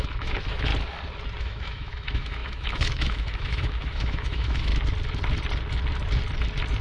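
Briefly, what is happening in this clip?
Wind buffeting a camera microphone carried by a runner, a steady low rumble, with the crunch and knock of running footsteps and the camera jostling on the trail.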